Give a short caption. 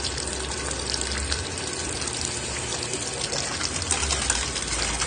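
Consul 13 kg top-load washing machine filling: water pours from the inlet into the tub of clothes in a steady stream.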